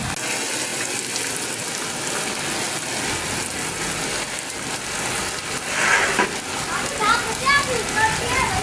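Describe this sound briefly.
Heavy rain falling steadily, an even hiss throughout.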